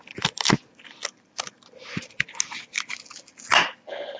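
Figurine packaging being handled and worked open by hand: scattered crackles and clicks, with two sharper knocks, one under a second in and one near the end.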